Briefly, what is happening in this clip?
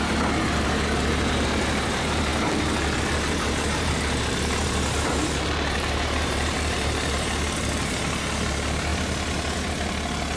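Heavy boat engine running steadily with a low throb.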